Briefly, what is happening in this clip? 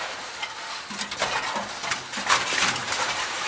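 Metal hardware and tools clinking and knocking again and again as table-saw parts are handled and fitted, over a steady hiss.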